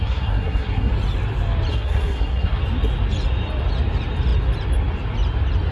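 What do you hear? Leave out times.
Open-air ambience: a steady low rumble under a faint crowd murmur, with birds chirping now and then.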